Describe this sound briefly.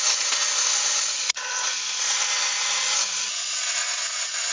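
Table saw cutting through a hardwood board.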